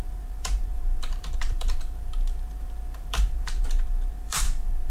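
Computer keyboard keys clicking in irregular keystrokes as someone types, with one louder keystroke about four and a half seconds in. A steady low hum runs underneath.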